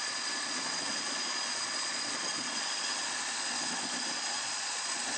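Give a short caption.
Electric drill with a paddle mixer stirring cement mortar in a plastic bucket.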